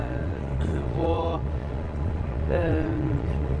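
Claas combine harvester running in a steady low drone as it harvests. A man's voice speaks in three short phrases over it.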